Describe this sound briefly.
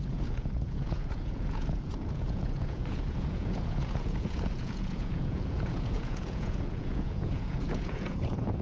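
Heavy wind buffeting on the microphone from a downhill mountain bike moving at speed, with a constant clatter of quick knocks and rattles from the bike over rough trail.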